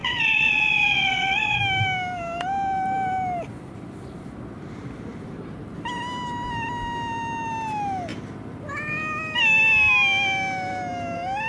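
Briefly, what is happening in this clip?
Stray cat caterwauling in a standoff with another cat: six long, wavering yowls, each falling in pitch, with short pauses between them. These are territorial warning calls before a fight.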